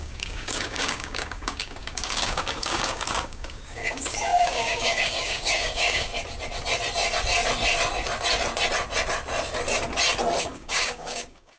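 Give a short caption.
A steel spatula scrapes and stirs around the inside of an aluminium kadai as ghee melts, with many small metal clicks.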